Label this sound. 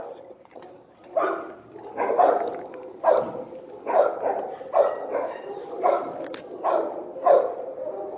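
dog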